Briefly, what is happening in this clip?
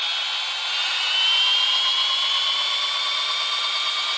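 A power drill spins up a bicycle wheel gyroscope, making a whine that rises steadily in pitch and grows louder as the wheel gains speed.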